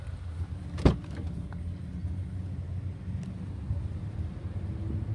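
Car door latch clicking as the driver's door is pulled open: a small click, then a sharper, louder clunk a second later, over a steady low rumble.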